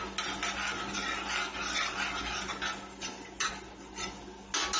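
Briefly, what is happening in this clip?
A spoon stirring and scraping through simmering sauce in a stainless steel pot.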